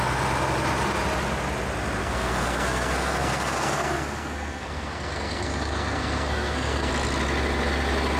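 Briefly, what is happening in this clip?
Diesel engines of Mercedes-Benz Unimogs and MB trac tractors driving past one after another at low speed. The engine sound swells and fades as each vehicle goes by, and changes pitch as a new one approaches.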